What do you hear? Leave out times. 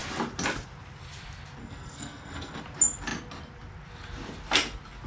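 Scattered knocks, clicks and rustles of wood and a metal clamp being handled on a table-saw top while a steamed trim board is set against a bending form.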